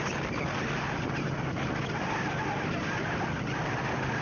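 Motorcycle engine running at a steady speed while riding along a gravel road, with a constant rush of wind noise over it.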